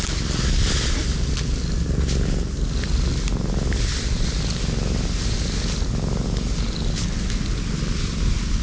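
Black cat purring steadily while being stroked, a low continuous rumble.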